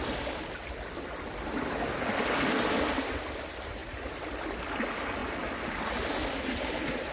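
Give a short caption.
Ocean waves breaking and washing up the shore.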